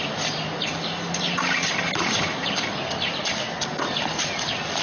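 Basketball bouncing on an outdoor court as it is dribbled: a run of sharp, irregular smacks, about two or three a second, the loudest about two seconds in.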